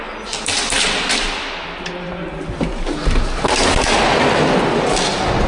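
Irregular sharp clicks and knocks, with a louder stretch of rustling and scuffing from about three and a half seconds in.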